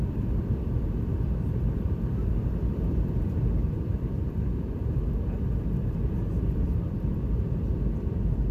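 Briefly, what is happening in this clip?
Steady low rumble of airflow and the rear-mounted Rolls-Royce BR715 turbofans inside the cabin of a Boeing 717 descending on approach.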